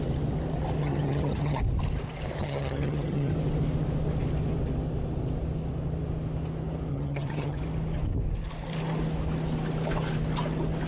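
A motorboat's engine running steadily as a low hum, with wind on the microphone. Two brief low thumps come about one and a half seconds in and again about eight seconds in.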